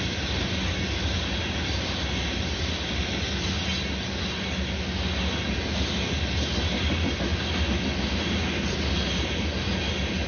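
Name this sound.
freight train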